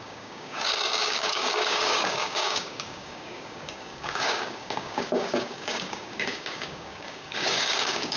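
Packaging being handled, rustling and crackling in three spells with short pauses between, the first the loudest.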